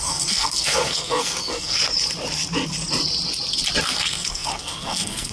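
A Labrador retriever close by making short, irregular breathing sounds rather than barks, over the rustle of dry leaf litter underfoot.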